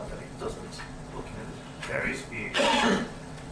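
A person coughs once, loudly and briefly, about two and a half seconds in, over quiet speech.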